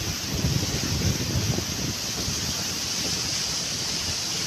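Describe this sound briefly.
Muddy flash-flood torrent rushing over fields and stone terrace walls: a loud, steady rush of water, with low gusty rumbles now and then.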